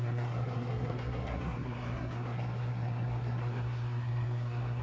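Steady low hum of supermarket refrigerated display cases, with a faint even rushing noise over it.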